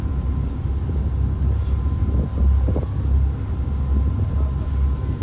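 Steady low rumble of the Emerald 6 catamaran ferry's engines under way, heard from inside the passenger cabin, with a faint steady whine above it.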